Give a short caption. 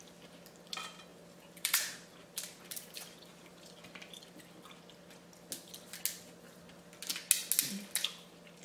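Close-miked eating sounds: chewing and lip smacking, with scattered short clicks of forks and dishes, over a steady low background hum.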